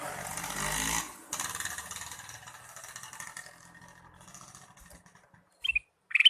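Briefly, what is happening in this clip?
Ruby-throated bulbul (kutilang emas) giving short, sharp chirps.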